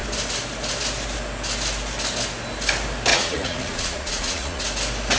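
Irregular clicking of press camera shutters over a steady low hum.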